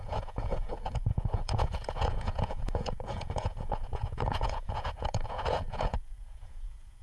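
Climbing and handling noises on a steel water tower: a quick, irregular string of knocks, clicks and scrapes as hands grab the metal bracing, stopping about five and a half seconds in, over a steady low rumble.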